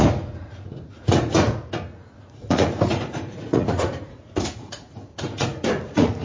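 Metal clanks and scrapes as a gas oven's bake burner tube is lifted and shifted against the sheet-metal oven floor, in an irregular string of sharp knocks.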